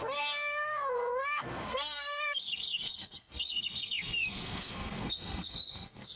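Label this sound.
cat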